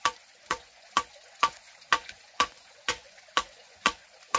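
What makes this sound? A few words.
knocking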